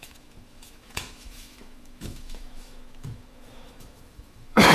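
Baseball trading cards being handled and set down on a stack, making faint slides and soft taps about a second apart, then a sudden loud bump near the end.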